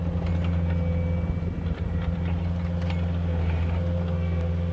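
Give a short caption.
Compact track loader's diesel engine running steadily at high revs while the machine drives and bounces its bucket to sift dirt clods.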